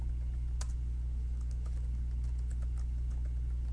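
Keystrokes on a computer keyboard: scattered, irregular key clicks, with one sharper click about a second in and another near the end, over a steady low hum.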